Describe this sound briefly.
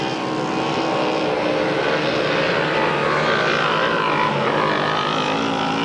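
Mini bike engines running, several at once, their pitch wavering up and down as they rev.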